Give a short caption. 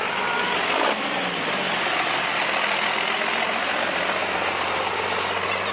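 Cummins turbodiesel engine of a first-generation Dodge Ram pickup running steadily as the truck drives slowly past at close range.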